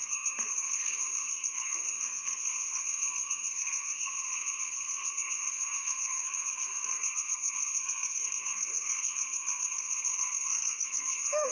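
Steady night chorus of crickets: a high, fast-pulsing trill that goes on without a break, with lower steady insect or frog calls beneath it and a short chirp near the end.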